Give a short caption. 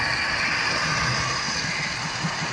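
Model train running on track: the locomotive's electric motor whirring and the wheels rattling over the rails.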